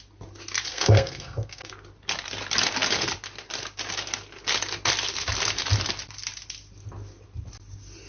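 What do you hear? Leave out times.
Kitchen food-prep handling sounds: a few separate knocks and clatters.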